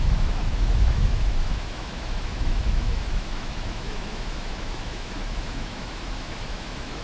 Vilnius, Lithuania, falling acorns
falling acorns in the park